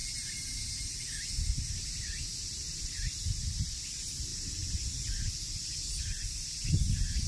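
Steady high-pitched hiss of cicadas calling in the surrounding trees, with faint short chirps about once a second and low rumbling that grows stronger near the end.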